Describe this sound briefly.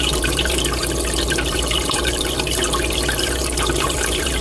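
Aquarium water bubbling and trickling steadily as an air line's column of bubbles rises and breaks at the surface, over a steady low hum.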